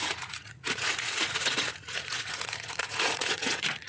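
Clear plastic packaging crinkling and rustling in irregular bursts as it is pulled open and peeled off a wiring harness.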